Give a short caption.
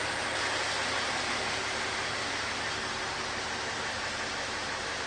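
KiHa 110-series diesel railcar idling at a station platform.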